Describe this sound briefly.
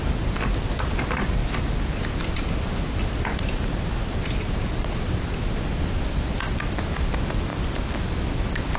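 Cockatiel clacking its beak: irregular sharp clicks, scattered singly and in a few quick clusters.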